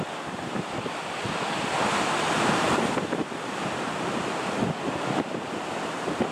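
Wind buffeting the microphone in gusts, over a steady rushing noise that swells about one and a half seconds in, from the Pratt & Whitney JT8D jet engines of a Boeing 737-200 taxiing past.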